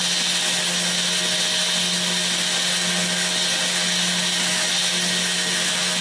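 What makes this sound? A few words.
CNC router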